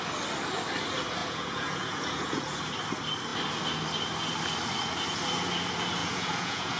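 A motor vehicle engine running steadily, a low hum over a wash of noise, with two brief clicks about two and a half seconds in.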